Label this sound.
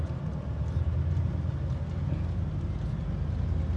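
Jeep engine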